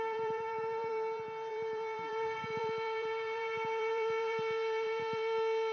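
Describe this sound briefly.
An alarm siren holding one loud, steady tone without rising or falling.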